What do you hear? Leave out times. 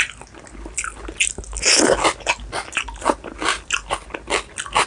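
Close-miked mouth sounds of a person eating panta bhat (fermented rice soaked in water) with fried sides and raw onion by hand: steady wet chewing with frequent crunches.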